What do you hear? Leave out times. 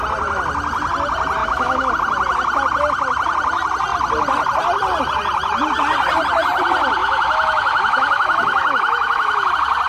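Police siren sounding steadily in a fast warble, with people talking underneath.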